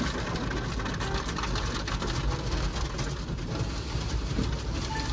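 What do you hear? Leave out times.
Automatic car wash heard from inside the car: water and soap spray drumming on the windshield.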